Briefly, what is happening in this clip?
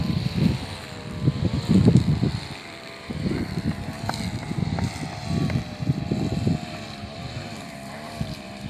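A motor drones steadily in the background, its pitch wavering up and down.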